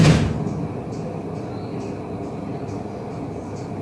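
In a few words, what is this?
spoon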